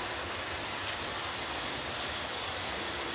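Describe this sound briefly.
Model trains running on the layout.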